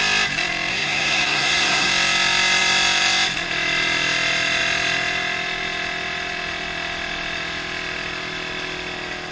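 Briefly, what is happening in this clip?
Honda CB500 motorcycle engine and exhaust under way.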